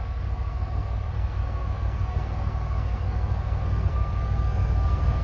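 Approaching CN freight train's diesel locomotives: a low, steady engine rumble that grows gradually louder as the train nears.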